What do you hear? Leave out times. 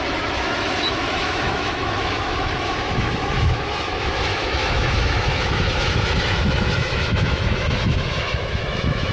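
Turbine engine of a Tomahawk Futura radio-controlled model jet whining in flight, its pitch sliding down and back up as it passes.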